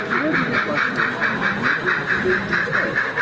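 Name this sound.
model locomotive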